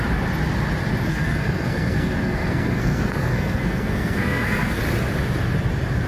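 Busy street traffic: motorbikes and bajaj auto-rickshaws running close by in a steady low rumble, with a short horn toot about four seconds in.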